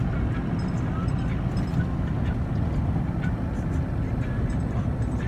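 Steady road and engine noise inside a moving car's cabin, a low, even rumble.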